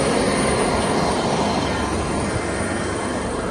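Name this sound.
helicopter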